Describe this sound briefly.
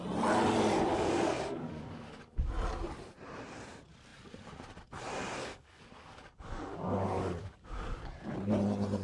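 Black bear growling and roaring in a string of loud bouts of varying length, with short pauses between them.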